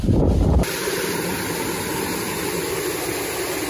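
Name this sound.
rushing noise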